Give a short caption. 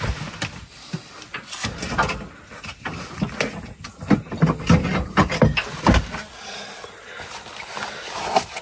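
Gear being handled in the back of a four-wheel drive: a portable car fridge's lid lifted and a glass beer bottle taken out.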